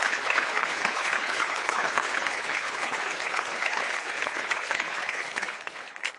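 Concert audience applauding, a dense steady clapping that fades out near the end.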